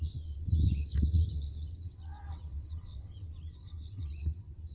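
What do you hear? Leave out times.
Many small birds chirping and twittering in quick, short calls, over a low, uneven rumble of wind on the microphone.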